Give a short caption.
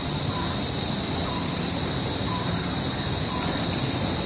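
Steady high-pitched drone of insects, such as cicadas or crickets.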